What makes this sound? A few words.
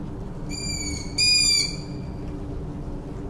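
owl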